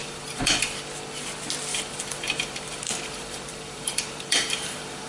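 Sprue cutters snipping plastic model-kit parts off the sprue: a few sharp, separate clicks, the loudest at the very start and about four and a half seconds in, with fainter ticks of plastic being handled between.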